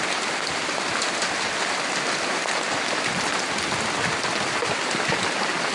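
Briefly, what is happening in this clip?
Steady, even hiss of rainforest ambience, like rushing water or rain on foliage.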